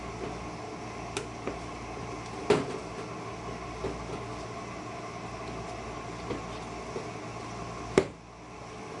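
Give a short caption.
Plastic food-storage container and its lid being handled.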